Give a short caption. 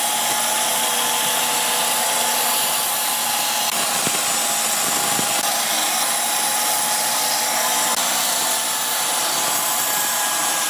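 Band saw running and cutting along a curve through a thick wooden plank, a steady sound.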